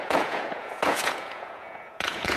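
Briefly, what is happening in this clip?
Aerial fireworks bursting in quick succession.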